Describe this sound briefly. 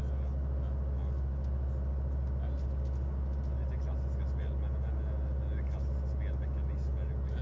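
Bus engine and running noise heard from inside the cabin while driving, a loud steady low drone.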